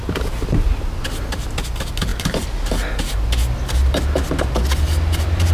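Paintbrush bristles scratching and stroking over wooden deck boards: a run of quick, irregular scratchy ticks, with a low rumble building in the last couple of seconds.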